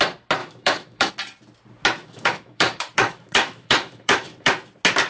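Hammer tapping repeatedly on the broken rim of a terracotta clay pot, about three sharp strikes a second, chipping more of the pot away.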